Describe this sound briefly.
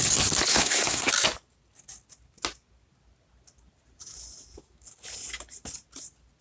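Mail packaging being opened by hand: a paper sheet rustling and a padded mailer tearing and crinkling in several bursts with short pauses between them.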